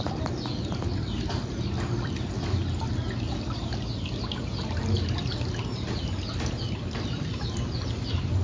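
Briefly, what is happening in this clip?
Water trickling steadily in a small irrigation ditch.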